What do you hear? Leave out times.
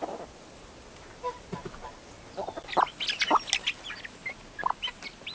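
A flock of hens with young chicks clucking and cheeping while dust bathing, with many short scratchy rustles in loose dirt among the calls.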